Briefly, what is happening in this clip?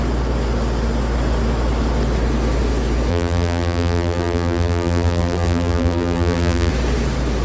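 Wheat threshing machine running with a steady, loud low drone.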